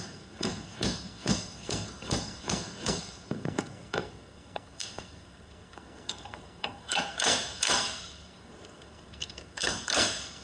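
A mallet tapping a wooden framing shim further under a railing post's metal base plate, about ten sharp knocks at two or three a second, to shim the post toward plumb. A cordless driver then runs the base-plate mounting screws down in three short bursts, which are louder than the taps.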